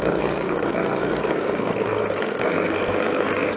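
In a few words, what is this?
car engine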